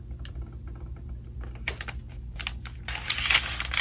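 Light clicks and a brief rustle from handling the paper pages of a notebook, over a steady low hum.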